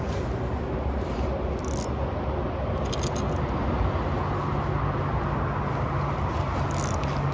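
Steady rumble of road traffic crossing a bridge, with a deeper engine drone building about halfway through. A few light clicks and scrapes sound close by.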